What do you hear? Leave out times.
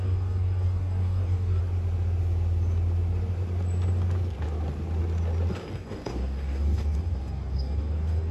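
Bulldozer's heavy diesel engine running under load, a deep steady drone that eases for a moment a few times, with scattered metallic knocks and clanks from the machine at work.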